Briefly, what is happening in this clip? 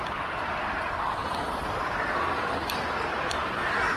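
Steady city street traffic noise, with a few faint clicks.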